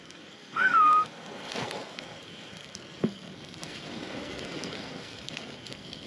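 A person whistles once to call a dog: a short whistle that rises and then holds level. Underneath, a campfire of dry palm fronds crackles and hisses steadily, with a few sharp pops.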